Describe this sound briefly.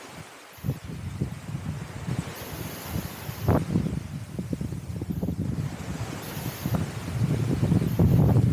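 Small waves washing up onto a sandy beach.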